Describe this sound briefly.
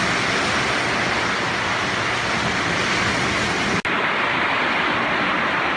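Steady rush of travel noise from a moving vehicle, wind and a low engine hum together.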